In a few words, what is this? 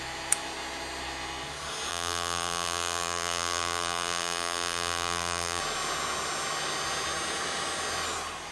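heat gun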